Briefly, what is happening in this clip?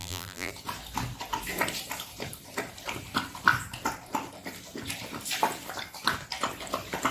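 Golden retriever puppy eating rice and fish from a stainless-steel bowl: a steady run of small irregular smacking and clicking sounds from its chewing and licking against the bowl.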